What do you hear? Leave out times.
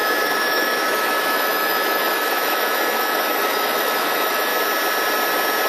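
Helicopter engine and rotor noise heard from inside the cabin.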